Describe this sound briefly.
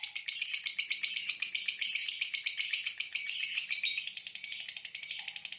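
Lovebird ngekek.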